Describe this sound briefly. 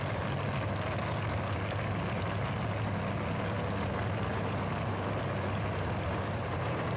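Drag race car engines running loud and steady.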